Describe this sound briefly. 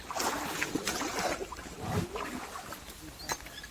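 Irregular rustling, swishing and crackling of grass and brush around a riding elephant as it moves through wet undergrowth.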